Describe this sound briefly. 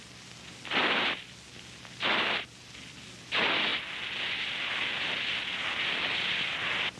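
Pine nuts rattling and sliding in a flat woven basket as it is shaken and tossed.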